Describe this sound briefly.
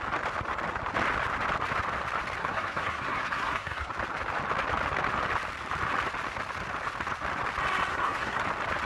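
Steady running noise of a moving passenger train heard at an open carriage window: wheels rumbling on the rails mixed with wind rushing past.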